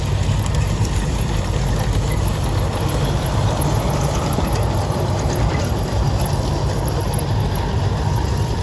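LGB G-scale garden-railway train running past on outdoor track: a light patter of wheels on the rails and a motor whir, loudest about three and a half to four and a half seconds in, over a low wind rumble.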